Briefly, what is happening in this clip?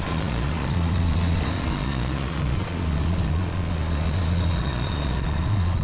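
Diesel farm tractor engines running steadily as they work the field, a low engine drone throughout.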